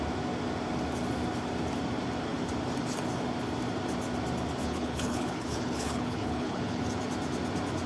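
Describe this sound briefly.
Sanding sponge rubbing against small hard plastic model parts, a soft scratchy rubbing over a steady low hum.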